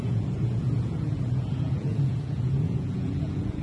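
Engines of a large group of jet skis running together at speed, a steady, dense low rumble.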